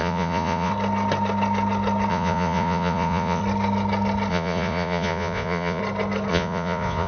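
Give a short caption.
Electric tomato strainer running steadily with a low motor hum as it presses tomatoes through its perforated screen, with a few sharp clicks.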